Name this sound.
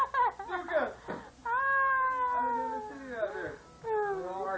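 cry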